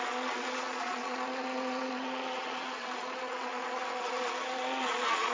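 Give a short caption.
Craftsman push mower converted to electric, its motor spinning the blade through tall grass: a steady electric whine whose pitch wavers and dips slightly as the blade meets thicker patches.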